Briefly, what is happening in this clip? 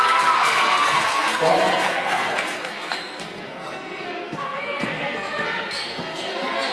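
A basketball being dribbled on a hardwood gym floor during play, with spectators' voices and shouts echoing in the large gym.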